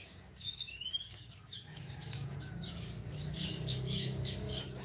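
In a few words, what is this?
sunbird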